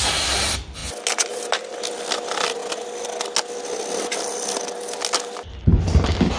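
Aerosol brake cleaner spraying in a hiss of about a second, then a brush scrubbing brake dust off a caliper carrier, with scattered sharp clicks. A few louder knocks come near the end.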